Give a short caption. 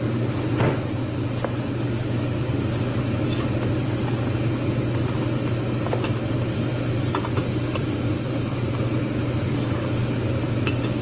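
Spoon stirring chicken, potatoes and tomato in a steel cooking pot on the stove, with a few sharp clinks against the pot, over a steady low hum and a faint sizzle.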